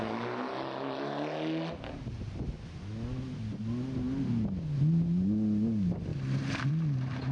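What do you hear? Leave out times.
Rally car engines driven hard past the roadside in separate passes. They rev up and down through gear changes, and one holds a climbing note before dropping in pitch as it goes by. Tyre noise runs under the engines.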